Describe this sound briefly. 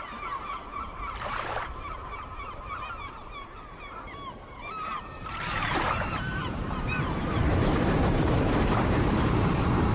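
Sea waves washing over shoreline rocks.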